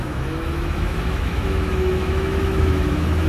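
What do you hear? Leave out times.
Heavy diesel machinery working: a strong, low, steady engine drone.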